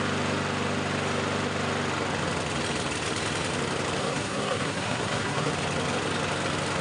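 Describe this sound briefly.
Briggs & Stratton single-cylinder lawnmower engine running steadily on its own.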